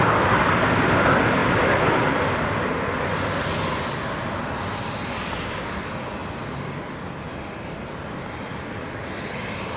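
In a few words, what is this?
jet airliner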